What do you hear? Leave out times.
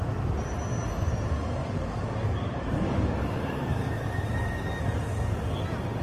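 Steady din of a busy indoor amusement hall: a continuous low rumble under a wash of crowd noise.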